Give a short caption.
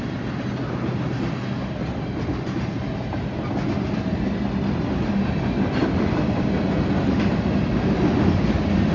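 Freight cars of a manifest train rolling steadily past a grade crossing: a continuous rumble with the wheels clacking over the rail joints.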